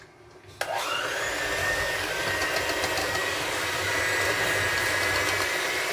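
Electric hand mixer switched on about a second in, its motor whining up to speed and then running steadily as it beats cake batter.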